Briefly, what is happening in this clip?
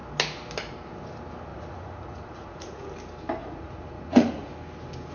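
Light, scattered metallic clicks and taps of a brake pad and caliper mounting bracket being handled.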